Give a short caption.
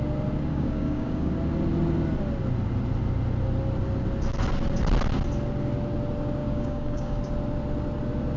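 Mercedes-Benz Citaro city bus under way.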